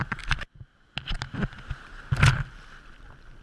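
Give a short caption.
Surf whitewater washing over a camera held at water level.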